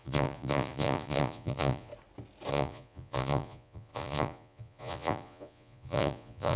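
A kitchen knife chopping an onion on a plastic cutting board: a quick, irregular series of sharp knocks, each with a low thud, about two to three a second.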